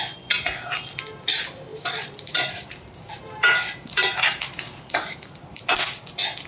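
Metal spoon scraping and clinking against a stainless-steel pan in irregular strokes, stirring peanuts, lentils and dried red chillies frying for a tempering.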